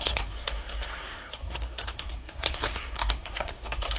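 Typing on a computer keyboard: irregular key clicks, several a second.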